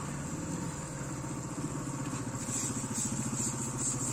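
A small engine running steadily at idle with a fast low throb. From about three seconds in, a high hiss pulses a few times a second over it.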